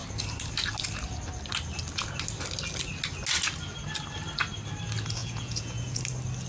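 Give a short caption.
Close-up eating of balut eggs: wet chewing, with scattered sharp clicks and small crackles as the eggshell is cracked and peeled away with the fingers.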